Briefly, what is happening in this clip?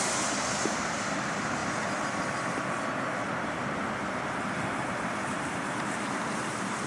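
Radio-controlled Yak aerobatic model plane flying overhead, its motor and propeller a faint steady drone with a thin whine that comes and goes, under a steady rush of wind noise.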